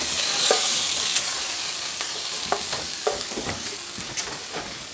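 Chicken pieces sizzling in a frying pan, with a few light clicks and scrapes of a utensil against the pan; the sizzle slowly fades.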